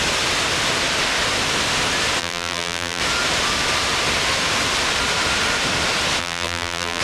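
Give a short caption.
Large waterfall's steady rush of falling water, heard close to the falls as an even, unbroken wash of noise.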